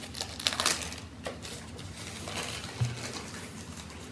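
Hands handling unboxing packaging and small accessories: paper and plastic rustling, with a quick cluster of light clicks and taps in the first second and scattered softer handling noises after.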